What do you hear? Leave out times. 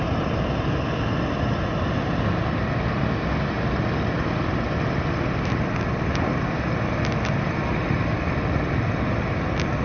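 Engines running steadily with a low drone.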